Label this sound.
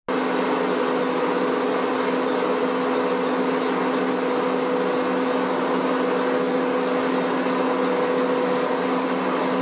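factory machinery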